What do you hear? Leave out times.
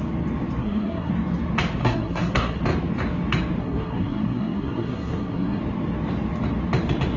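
A steady low rumble, like machinery or a large fan running.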